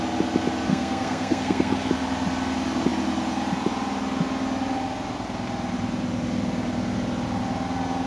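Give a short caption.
Washing machine running with a steady hum.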